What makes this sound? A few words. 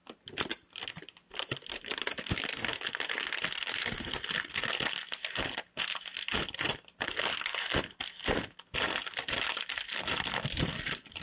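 plastic bag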